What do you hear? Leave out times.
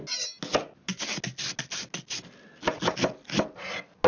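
Close-miked cooking sounds begin after a brief silence: many sharp knocks, taps and clinks of utensils against pots, bowls and boards, with stretches of rustling, noisy food handling.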